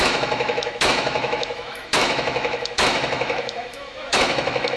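Six 9mm shots from a Glock 17 pistol, fired roughly in pairs about a second apart, each followed by a ringing echo off the walls of an indoor range.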